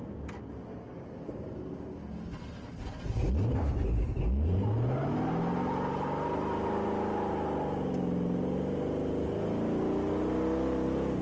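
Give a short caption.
Stock-car engine heard from inside the car.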